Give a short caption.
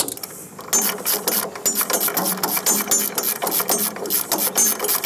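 Hand ratchet clicking fast as a socket works a manifold nut loose on a Ford 8N tractor engine.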